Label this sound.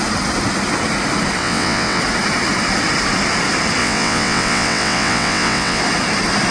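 waterfall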